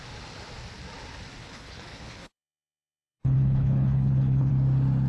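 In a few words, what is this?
machine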